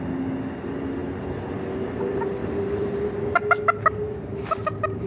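Chickens clucking: a quick run of four short clucks about three seconds in, then a few more spaced clucks, over a steady low hum.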